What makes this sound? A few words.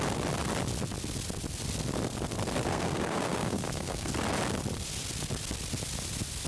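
wind noise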